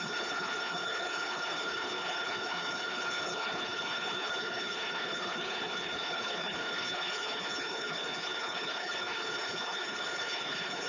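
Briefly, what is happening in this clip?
Plug-flow (dense-phase) pneumatic conveying system running: a steady mechanical hiss with several fixed high whining tones.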